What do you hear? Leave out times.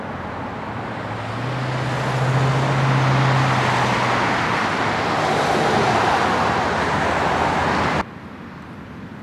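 Road traffic passing: a steady rush of tyre and engine noise that swells as vehicles go by.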